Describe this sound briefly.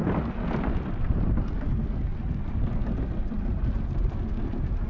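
Wind buffeting the microphone: a steady, loud low rumble with scattered crackles.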